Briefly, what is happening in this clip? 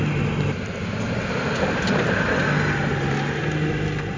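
Jeep Gladiator Mojave pickup driving on sand, its engine note holding steady in two long stretches, with scattered sharp ticks.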